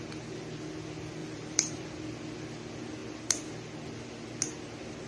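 Nail clipper snapping shut three times, a second or two apart, as fingernails are trimmed. A steady fan hum runs underneath.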